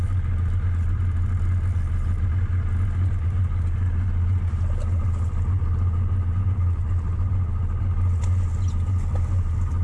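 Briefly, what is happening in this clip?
Boat's outboard motor running at a steady speed.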